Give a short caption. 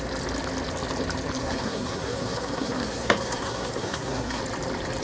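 Duck curry simmering in an open pot on a low flame.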